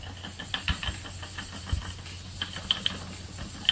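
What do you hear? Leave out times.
Ashford Traditional spinning wheel turning while raw wool is drafted by hand: faint, irregular light clicks and ticks over a steady low hum.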